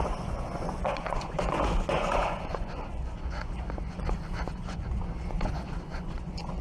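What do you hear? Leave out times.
Small skateboard's wheels rolling on a smooth, hard store floor: a steady low rumble, broken by several sharp clacks of the board.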